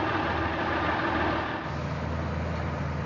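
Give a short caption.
Class 142 Pacer railbus's underfloor diesel engine idling close by, a dense steady sound.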